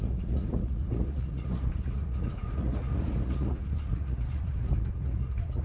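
Strong wind buffeting the microphone in a continuous low rumble, with faint walking footsteps.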